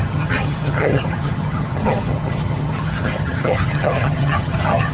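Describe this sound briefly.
An Irish Wolfhound puppy and a boxer at rough play, giving many short yips and whines scattered through, over a steady low rumble.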